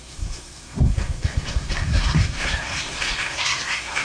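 Microphone being handled at a podium, picked up through the PA: a sharp thump about a second in, then a run of rubbing and knocking noises.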